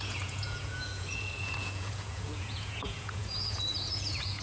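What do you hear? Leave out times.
Songbirds singing in a busy chorus.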